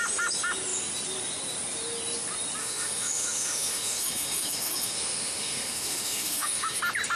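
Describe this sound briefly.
Bush ambience: several birds chirping and trilling over a steady high insect drone.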